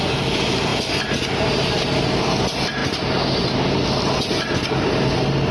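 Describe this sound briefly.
Vertical form-fill-seal pouch packing machine running: a steady mechanical hum with a low drone and scattered clicks and clanks from its working parts.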